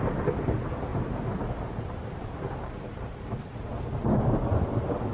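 Thunder rumbling with a hiss of rain. The roll dies away, then swells again about four seconds in.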